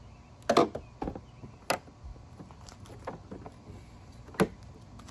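Jeep Gladiator hood swung down and shut with a loud knock about half a second in, followed by a few sharper clicks and knocks.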